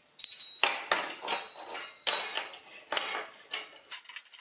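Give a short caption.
Metal clinking and rattling as a homemade pot-simmering support, short metal tubes strung on a wire ring, is handled and set onto a propane camp stove's metal grate. There are many light clinks and knocks.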